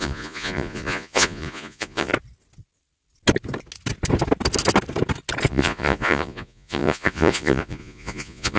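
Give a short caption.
Hands dismantling a plastic EV-battery contactor block: a busy run of clicks, rattles and scrapes of plastic housing pieces, screws and small metal parts being worked loose and handled.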